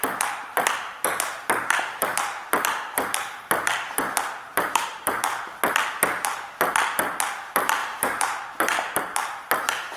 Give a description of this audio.
Table tennis training. We miss it in lockdown ...